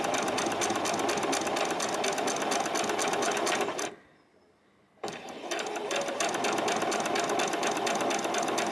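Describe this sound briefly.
Domestic sewing machine stitching a seam, a fast even run of needle strokes.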